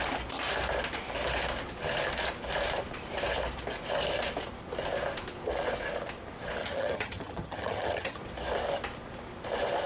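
Vinyl line being pulled out of a spring-loaded retractable clothesline reel in repeated pulls, about one to two a second, the reel's spool turning against its spring as the line pays out.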